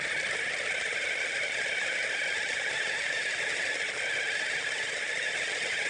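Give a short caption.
Battery-powered ride-on toy car driving, its electric motor and gearbox giving a steady whine with its wheels rolling on the ground.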